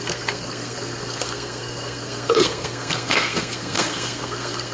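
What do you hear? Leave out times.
Red chile sauce simmering and bubbling in a cast-iron skillet while chile water is poured in from a glass jar, with a few sharp clicks and taps. A low steady hum runs underneath.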